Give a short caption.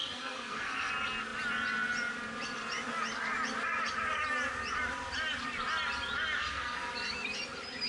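Honeybees buzzing around the hive entrance with a faint, steady hum, while small birds chirp and sing throughout.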